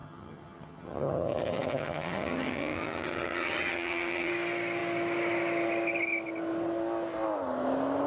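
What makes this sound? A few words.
car engine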